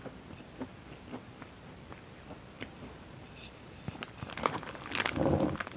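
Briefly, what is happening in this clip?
Soft chewing and biting: small crunches and mouth clicks.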